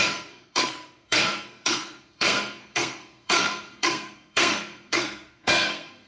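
Sledgehammer beating on the dented rim of a steel car wheel to straighten it: a dozen sharp, ringing metal blows at about two a second, stopping about a second before the end.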